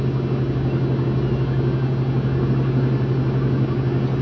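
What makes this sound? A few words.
mechanical hum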